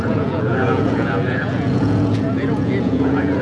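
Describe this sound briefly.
Several demolition derby cars' engines running and revving in the arena, with voices mixed in.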